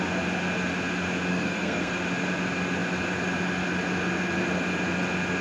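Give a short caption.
A steady mechanical hum: a low drone with two higher whines over it, unchanging, with no knocks or taps.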